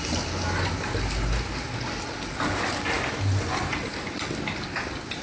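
Dogs eating chicken meat from steel bowls: wet chewing and lapping with scattered short sharp clicks. A couple of low dull thumps, the loudest near the middle.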